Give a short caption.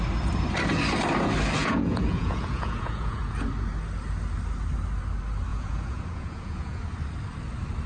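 Steady low vehicle rumble.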